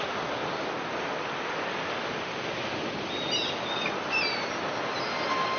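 Sea surf breaking and washing up a sandy, gravelly beach: a steady rushing wash of foam. A few faint high chirps come in over the second half.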